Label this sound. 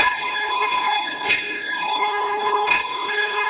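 church bell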